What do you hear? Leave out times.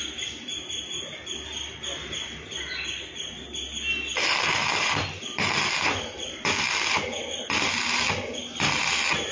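Stick (rod electrode) arc welding on steel flat bar.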